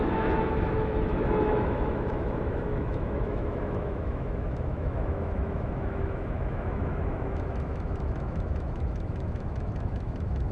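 Boeing 777-300ER's twin GE90 turbofan engines on final approach: a steady jet rumble with a two-note whine that fades about two seconds in, the rumble then slowly easing off as the airliner moves away toward the runway.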